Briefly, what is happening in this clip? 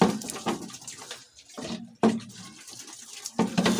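Water from a plastic dipper poured over a person's head and body, splashing onto a concrete floor in several uneven bursts.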